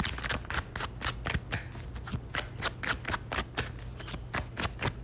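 A tarot deck being shuffled by hand: a quick run of crisp card snaps and slaps, about four a second, the loudest one near the end as the shuffling stops.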